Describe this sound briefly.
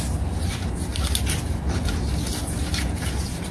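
Gloved hands handling electrical wires and twist-on wire connectors in a metal junction box: scattered light clicks and rustles.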